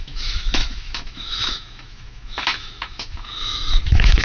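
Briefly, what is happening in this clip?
Handling noise around a Miele canister vacuum cleaner: scattered clicks, knocks and rustling.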